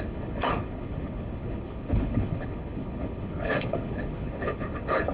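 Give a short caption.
Scattered sharp clicks and taps of hard parts being handled while the valve cover is worked into place.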